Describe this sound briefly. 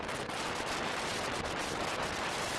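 Steady rushing wind on the open deck of a moving ferry, blowing across the microphone with a fine crackle throughout.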